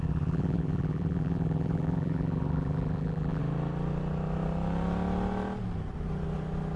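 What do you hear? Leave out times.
Yamaha MT-07's parallel-twin engine under hard acceleration.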